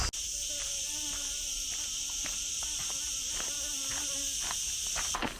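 Steady high-pitched shrilling of insects, with a fly buzzing close by through the middle. Footsteps on gravel come back near the end.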